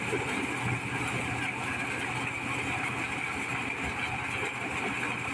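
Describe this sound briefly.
Mobile corn sheller running steadily under load, its diesel engine driving the threshing drum as unhusked corn cobs are fed in and shelled, one loud unbroken machine din.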